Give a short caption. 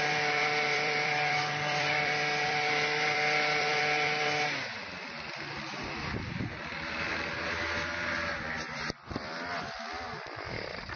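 Hitachi RB24EAP 23.9cc two-stroke handheld gas leaf blower running steadily at high speed, its engine tone over a rush of blown air.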